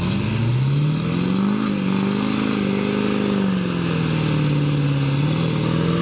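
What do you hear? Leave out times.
2002 Chevy Silverado's 6.6-litre Duramax V8 turbo-diesel held at high revs as the stuck truck tries to pull out of the mud.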